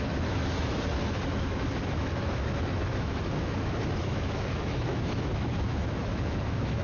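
Trains passing at speed close by: a loud, steady rumble of steel wheels on rail.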